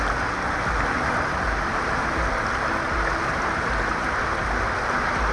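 Fast-flowing river running high after spring rains, a steady rush of water, with an uneven low rumble underneath.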